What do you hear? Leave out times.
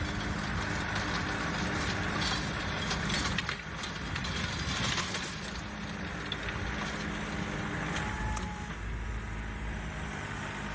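Kioti CK3510 SE compact tractor's diesel engine running steadily under load while its PTO-driven Bush Hog rotary tiller churns the soil.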